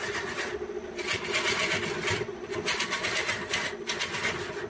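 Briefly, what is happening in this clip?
Wood lathe running with a steady motor hum while a hand-held turning tool cuts into a spinning bamboo workpiece, giving a rough shaving hiss.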